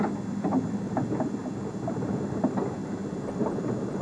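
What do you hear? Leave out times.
Vehicle engine running, heard from inside the cab, with scattered short knocks and rattles.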